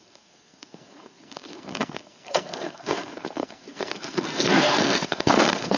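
Handling noises: a few soft clicks and rustles of stiff winter clothing and a plastic bottle, building to a louder, denser rustle about four and a half seconds in as the bottle is lifted.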